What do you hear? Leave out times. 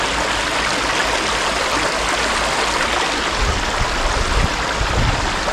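Shallow river water running over stones in a riffle, a steady rush of water.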